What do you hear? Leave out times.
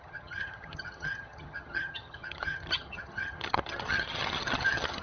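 A flock of helmeted guinea fowl and peahens calling.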